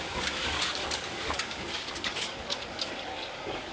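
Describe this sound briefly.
Krupp-built 1958 fireless steam locomotive moving along the track: a steady hiss of steam and running noise with irregular clicks and knocks.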